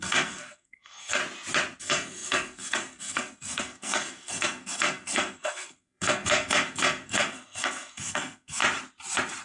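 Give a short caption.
Kitchen knife chopping onion on a cutting board.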